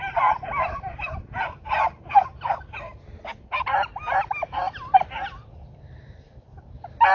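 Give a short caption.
A pack of beagles baying as they run a rabbit's scent trail.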